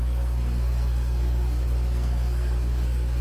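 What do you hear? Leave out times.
Steady low hum of running aquarium equipment, with faint bubbling water from the rising air stream.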